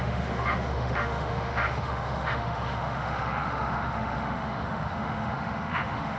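Dogs barking, a run of short barks about two a second, a pause, then two more barks near the end, over a steady low rumble.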